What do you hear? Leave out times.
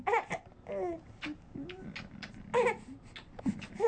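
Baby giggling in a string of short, separate bursts of laughter with bits of babble between them.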